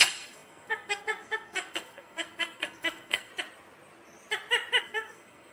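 Indian ringneck parakeet vocalising: one short, sharp call just after the start, then a run of short, evenly spaced pitched syllables, about four a second, a pause, and a shorter run near the end.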